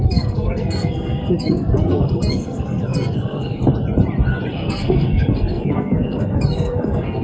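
Several small birds singing in a marsh chorus: short, high, repeated notes, several a second, over a steady low rumble.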